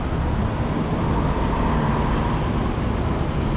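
Steady low rumble of vehicle engines and traffic, swelling slightly about halfway through.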